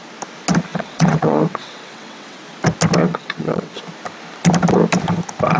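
Typing on a computer keyboard in short bursts with pauses between, as a folder path is keyed into a search box.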